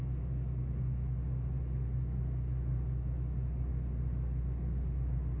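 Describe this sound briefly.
Running noise inside a moving V/Line diesel passenger train.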